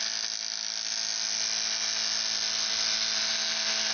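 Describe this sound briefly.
Wood lathe running with a steady motor hum while a gouge cuts into the face of a spinning elm disc. The cut is a continuous hissing shear of shavings with a few brief breaks.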